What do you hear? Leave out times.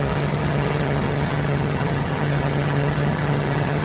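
Light propeller aircraft's engine running steadily, heard from inside the cabin as a constant drone.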